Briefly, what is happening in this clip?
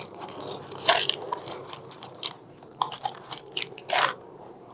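Irregular crunching and scraping handling noises from hands working on the top of an open beehive's frames.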